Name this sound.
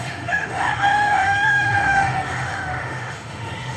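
rooster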